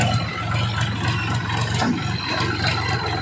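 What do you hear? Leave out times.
Powertrac 434 DS tractor's diesel engine running steadily at low speed as it pulls a trolley through soft, rutted sand, with rattles and a few sharp knocks now and then.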